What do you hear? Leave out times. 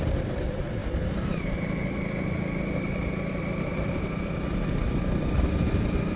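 Motorcycle engine running while riding.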